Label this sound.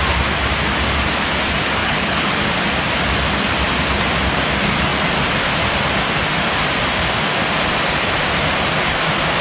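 creek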